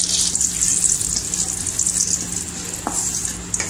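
Urad dal, mustard seeds and asafoetida powder sizzling in hot oil in a kadai for a tempering (thalippu). The sizzle is strongest at first and eases off, with a couple of pops near the end.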